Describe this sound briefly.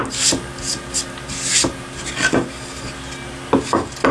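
A thick plywood board handled on a wooden workbench: a series of sharp wooden knocks and short scrapes as it is picked up, turned over and set back down.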